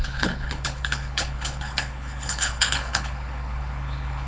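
A single knock, then light metallic clicks and scrapes as the inner damping cartridge is drawn up out of a CRF250R's fork tube.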